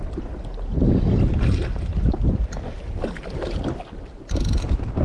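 Wind buffeting the microphone and water lapping at an inflatable boat. About four and a half seconds in, a Balzer Master Peace 8600 spinning reel starts a rapid ratcheting click.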